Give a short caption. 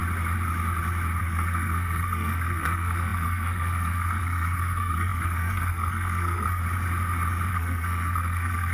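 Yamaha R6 inline-four engine idling steadily, picked up by a camera mounted on the bike's top yoke.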